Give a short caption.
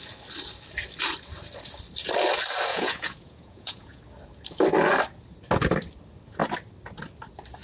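Garden hose spray nozzle jetting water onto plastic patio chairs in on-and-off bursts of hissing spray. The spray's strength goes up and down with the water pressure.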